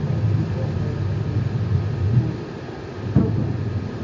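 Low, steady rumble of room noise with faint murmured voices, and a single sharp thump about three and a half seconds in.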